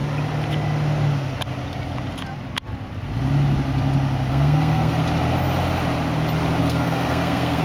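Jeep Wrangler engine working at low speed as the Jeep crawls up slickrock. The steady engine note eases off about one and a half seconds in, then picks up again and holds. A few sharp clicks with brief dropouts come about 1.5, 2.5 and 7.5 seconds in.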